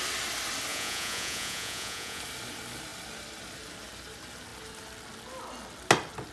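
Hot tomato sauce poured onto drained macaroni in a pan on the stove, giving a sizzling hiss that slowly fades. A single sharp knock comes about five and a half seconds in.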